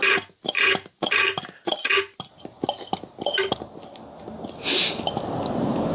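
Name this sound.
siphon pump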